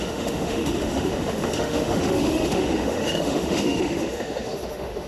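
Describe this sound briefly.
The last cars of an Amtrak passenger train rolling past on the rails, a steady rumble of wheels on track with light clicking. It swells as the baggage car at the rear goes by.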